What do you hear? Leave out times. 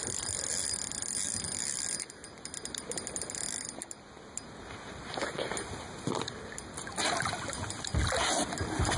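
A large hooked brown trout splashing and swirling at the surface beside the boat.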